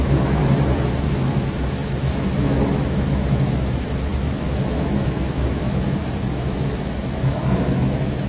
Sound effects > Vehicles
AEROJet-Samsung Galaxy Smartphone, CU Pass Overhead in Rain 01 Nicholas Judy TDC
A jet passing overhead in rain.
jet, overhead, pass, Phone-recording, rain